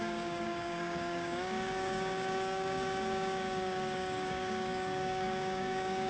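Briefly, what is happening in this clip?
Electric motor and propeller of a Bixler 3 RC plane whining steadily in flight, recorded onboard with air rushing past.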